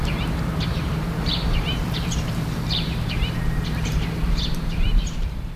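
Small birds chirping in short, repeated calls over a steady low hum, fading out at the end.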